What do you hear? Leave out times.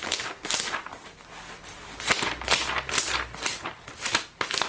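Magazine pages being turned and rustled in a steady run of irregular crackles, mixed with the rub and creak of leather clothing.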